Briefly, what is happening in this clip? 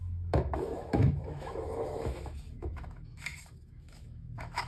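Cardboard and paper earbuds packaging being handled: rustling and scraping in irregular bursts, with light taps and clicks, as card inserts and the paper-wrapped charging cable are lifted out of the box.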